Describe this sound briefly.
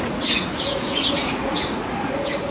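Small birds chirping, many short high calls scattered throughout, with a faint low intermittent call underneath.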